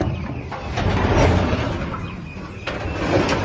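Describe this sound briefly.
Rustling and scraping with a few sharp knocks as a chicken coop door is opened, with chickens clucking inside.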